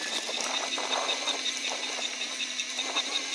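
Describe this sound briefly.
Bicycle riding along a trail.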